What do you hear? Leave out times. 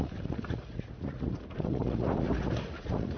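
Mountain bike riding fast down a rough dirt and rock trail: wind buffeting the microphone, tyres rolling over dirt and rock, and irregular knocks and rattles from the bike over the rough ground.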